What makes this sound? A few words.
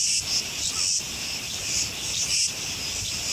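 insects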